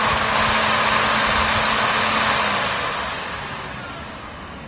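Chevy Impala's electric radiator cooling fan running with a steady rush of air and a hum, then cut off a little under three seconds in and winding down, its whine falling in pitch as it slows.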